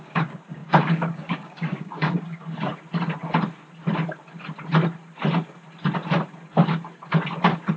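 Front-loading washing machine on a wash cycle, its drum turning: wet laundry and water sloshing and thudding against the drum a few times a second over a steady motor hum.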